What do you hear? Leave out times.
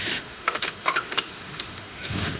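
Old petrol stationary engine being hand-cranked on full choke: a clatter of clicks and ratcheting from the crank and engine.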